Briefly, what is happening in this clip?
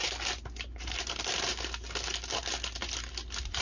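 A photo and its card mat being peeled up off a scrapbook page and handled.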